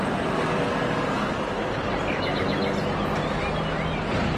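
Steady street traffic noise, with the diesel engine of a heavy tow truck hitched to a double-decker bus running underneath.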